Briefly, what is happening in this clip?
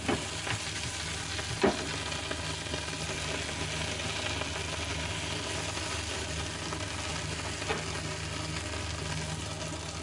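Negi (Japanese long onion) and green pepper pieces sizzling in oil in a frying pan, steadily, as wooden chopsticks turn them.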